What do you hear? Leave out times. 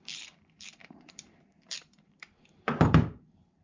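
Hand tools and a small carburettor handled on a wooden workbench while its float bowl nut is undone with a socket ratchet.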